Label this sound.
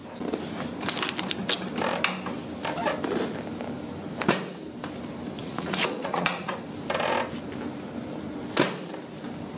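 hand strikes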